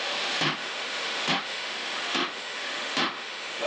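Hammer blows on steel, evenly paced at about one strike a second, with a steady hiss underneath. This is the worn tine and bushing of a bale spike being driven out.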